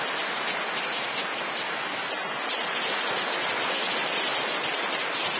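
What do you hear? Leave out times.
Surf washing up a beach.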